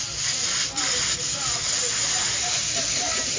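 Handheld steamer jetting pressurised steam onto a sneaker: a loud, steady hiss that dips briefly about half a second in, then carries on.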